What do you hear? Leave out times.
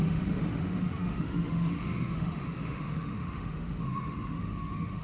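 Steady cabin noise inside an Alstom NS-93 rubber-tyred metro car, with a low hum that holds throughout.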